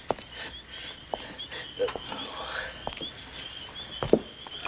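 Crickets chirping steadily at one high pitch, with scattered footsteps on a paved path; the sharpest step falls about four seconds in.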